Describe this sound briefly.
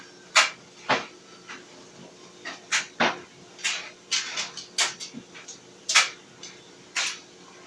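Clothes dryer running.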